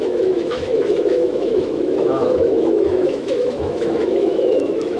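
Many domestic pigeons cooing at once, their low coos overlapping into a continuous steady chorus.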